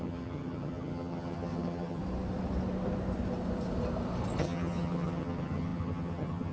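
Steady low rumble of a running vehicle, with a faint steady hum and one short click about four seconds in.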